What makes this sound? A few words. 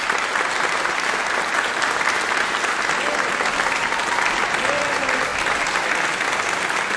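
applause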